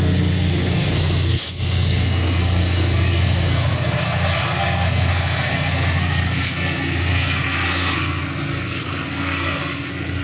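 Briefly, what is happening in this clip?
An MBTA commuter train's diesel locomotive runs under power as the train pulls away: a steady, loud low engine drone mixed with rail and wheel noise.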